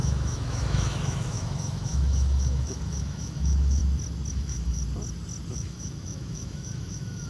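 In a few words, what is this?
insect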